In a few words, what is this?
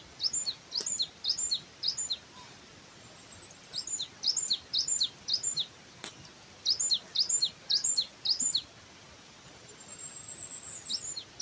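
bird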